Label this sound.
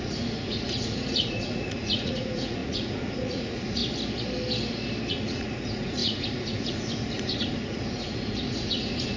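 songbird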